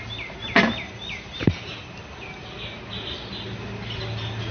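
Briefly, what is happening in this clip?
Birds chirping in the background in quick runs of short falling notes.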